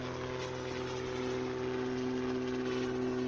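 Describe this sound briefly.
RotorWay A600 Talon kit helicopter hovering low over the ground.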